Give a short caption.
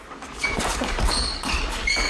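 A table tennis rally: the ball clicks sharply off bats and table at an irregular pace, mixed with short high squeaks of players' shoes on the court floor.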